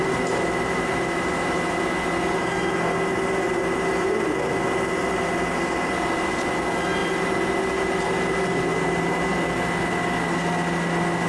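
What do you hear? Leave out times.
MINI-STAR automatic soymilk-making machine running: a steady machine hum with several held tones.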